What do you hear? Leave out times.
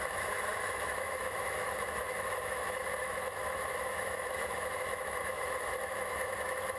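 Quadcopter motors and propellers whining steadily, heard close up from the camera mounted on the drone itself, a hum of several steady tones.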